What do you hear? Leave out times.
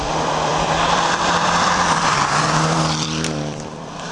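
Rally car engines at full throttle, the engine pitch rising and falling with gear changes and lifts.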